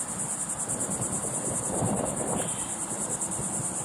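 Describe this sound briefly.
Steady, high-pitched insect chorus, one unbroken band of sound with no pulsing. A low rumbling noise runs underneath.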